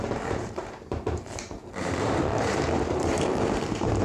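Latex balloons rubbing and stretching against each other as a black 350 twisting balloon is tied onto the nozzle of a 12-inch link balloon. The rubbing is uneven and scratchy and grows a little louder toward the end.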